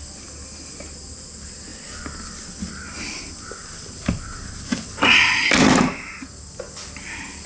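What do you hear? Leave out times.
Hand crimping pliers being worked on an insulated wire terminal, with small clicks of tool and wire handling.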